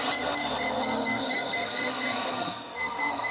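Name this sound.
drone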